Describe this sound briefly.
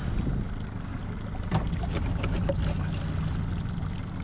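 A boat's motor running with a steady low hum, wind buffeting the microphone, and a few short knocks and clicks.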